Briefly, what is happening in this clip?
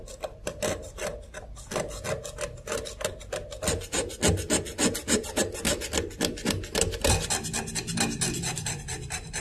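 Steel utility-knife blade scraping flaky rust off a corroded steel knife blade in quick repeated strokes, a dry scratching rasp.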